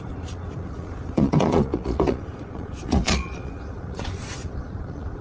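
Makita BL1015 10.8 V slide-in lithium-ion battery being pushed onto a Makita DC10SA charger: a clatter of hard plastic knocks about a second in, then a sharp click a little over two and a half seconds in as the pack latches into place and charging starts.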